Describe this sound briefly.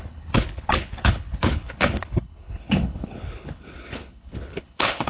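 Footsteps and handling knocks on a phone while walking.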